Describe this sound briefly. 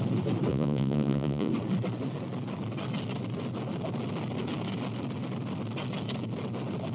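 Steam locomotive running with a steady rumble.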